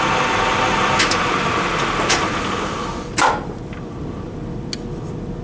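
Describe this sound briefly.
Metal-on-metal clinks and clicks as a dial test indicator and its holder are set up on a metal lathe's tool post.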